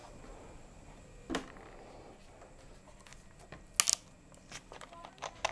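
Plastic Pulpy Orange bottle being handled and its screw cap twisted open: scattered sharp plastic clicks and crinkles, the loudest about four seconds in, then a quick run of smaller clicks.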